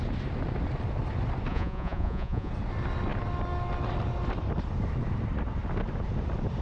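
Wind buffeting the microphone over the steady rumble of a DEMU train running along the line. A faint steady pitched tone sounds for about a second and a half midway, and the sound cuts off abruptly near the end.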